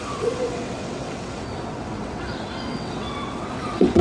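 Mostly quiet, with a few faint high chirps; about four seconds in, two loud knocks as an empty plastic bottle is handled and set down in a car's engine bay.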